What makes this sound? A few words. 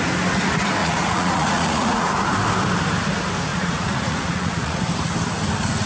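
traffic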